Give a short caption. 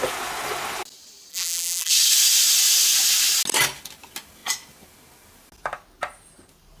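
Duck bulgogi sizzling in a skillet with wooden spatulas clicking against the pan.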